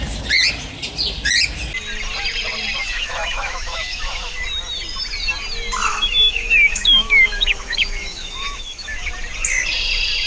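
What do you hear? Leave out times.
Birds chirping and twittering, many calls overlapping.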